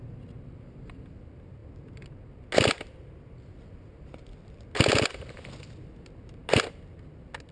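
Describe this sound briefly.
Airsoft gunfire close by: a faint crack.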